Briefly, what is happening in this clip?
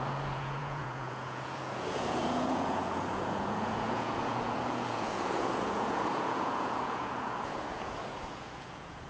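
Cars driving off one after another over a constant rush of passing-traffic noise.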